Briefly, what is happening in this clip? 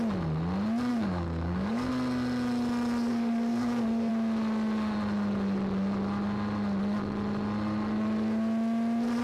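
Suzuki GSX-R1000 L8's inline-four engine running hard at high revs on track, its note rising and falling slowly with the throttle.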